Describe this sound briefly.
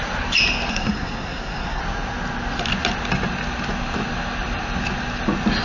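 Handling noise: scattered knocks and clicks as a fuel pump and its hose are pushed into a plastic fuel-pump basket.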